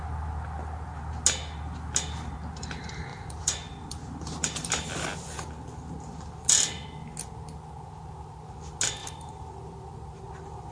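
Hand-sewing rabbit-fur pelts: faint scattered small clicks and rustles as needle and thread are worked through the hide, the sharpest click about two-thirds of the way in.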